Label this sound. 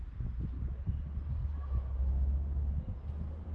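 wind noise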